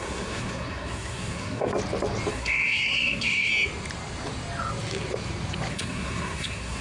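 Eating at the table: a sharp crunch about one and a half seconds in and a few light clicks as lettuce-wrapped beef is bitten and handled. Just after the crunch, a bird calls twice in short high notes.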